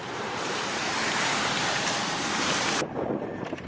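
Small waves washing onto a sandy beach, a steady even rush of surf. It cuts off abruptly about three seconds in, leaving quieter sound with a few faint clicks.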